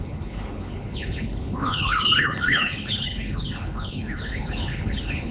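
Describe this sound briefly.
Small caged birds singing.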